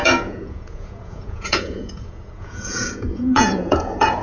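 Steel spoon clinking against a small stainless steel bowl while stirring spice powders and chickpea cooking water into a masala batter: two clinks at the start, one a little before the middle, and a cluster near the end.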